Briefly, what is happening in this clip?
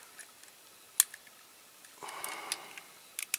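Scattered light clicks and taps of a die-cast toy car's body and baseplate being handled and pressed together, the base not seating fully home on the body.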